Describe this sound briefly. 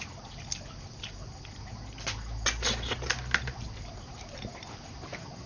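Scattered sharp clicks and light rustling scrapes at irregular intervals, like things being handled.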